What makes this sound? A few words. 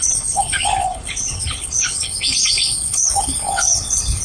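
bird chicks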